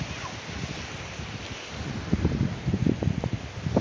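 Wind buffeting a phone microphone in irregular gusts, strongest in the low range.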